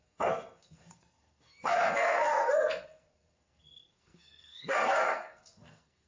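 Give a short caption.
A dog barking loudly at a cat in repeated bouts of several quick barks each.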